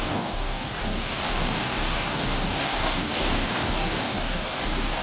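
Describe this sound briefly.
Surf surging and breaking over a rock shelf in a steady loud wash, with wind buffeting the microphone in low rumbles.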